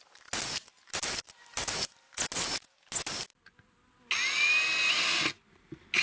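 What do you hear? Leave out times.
Greenworks GD24DD60 brushless cordless drill-driver driving 45 mm self-tapping screws into a timber beam.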